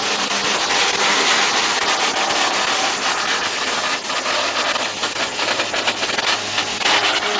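Electric wood crusher grinding branches into sawdust: a steady, harsh grinding rush with a low hum underneath.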